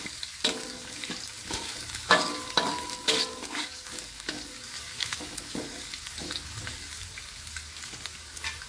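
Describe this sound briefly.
Lemongrass, galangal, bay leaves and lime leaves sizzling in hot oil in a wok, fried until fragrant, while a metal spatula stirs and scrapes the pan.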